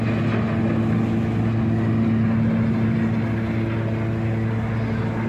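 Cruise ship's horn sounding one long, unbroken low blast over general noise, a warning while the ship, out of control, drives into the quay and a moored river boat.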